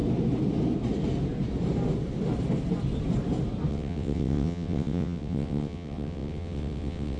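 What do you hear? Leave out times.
Alstom MOVIA R151 metro train heard from inside the car: steady wheel-on-rail running noise.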